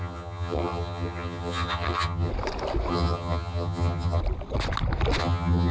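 Wind buffeting the microphone over lake water lapping against shoreline rocks, the rumble growing stronger from about two seconds in. A few sharp clicks come about two seconds in and again about five seconds in.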